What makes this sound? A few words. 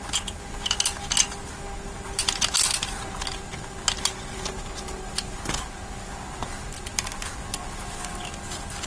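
hand tools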